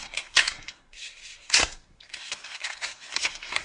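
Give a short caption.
Paper mail envelope being handled and opened by hand: rustling and crinkling paper with many sharp crackles and a few brief pauses.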